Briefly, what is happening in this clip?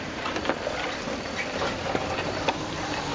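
A long metal ladle stirring chicken gravy in a large aluminium pot, knocking and scraping against the metal, over street traffic noise.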